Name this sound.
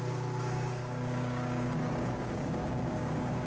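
airboat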